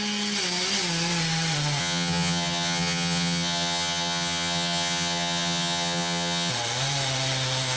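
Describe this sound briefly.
Gasoline chainsaw cutting into a tree trunk: the engine holds a steady, lower pitch under load through a long cut.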